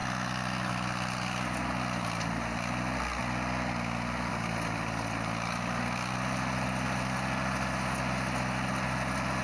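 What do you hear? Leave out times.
Yanmar YM3000 tractor's three-cylinder Yanmar 3T84 diesel running steadily while it pulls a round straw baler.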